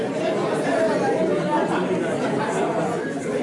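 Congregation members talking to one another all at once: many overlapping voices in a steady chatter.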